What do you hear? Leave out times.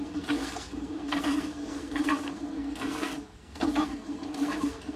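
Hand milking of a cow into a partly filled steel bucket.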